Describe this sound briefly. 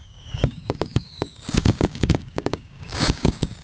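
Firework batteries (cakes) firing in rapid succession close by.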